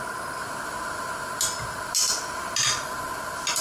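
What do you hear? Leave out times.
Metal cutlery clinking and scraping against a porcelain plate and a stainless steel steamer basket: a few scattered clicks.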